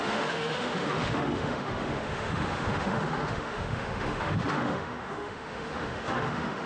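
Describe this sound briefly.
Caterpillar excavator demolishing a building.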